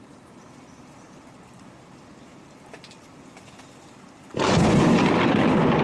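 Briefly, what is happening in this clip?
Thunder from a close lightning strike.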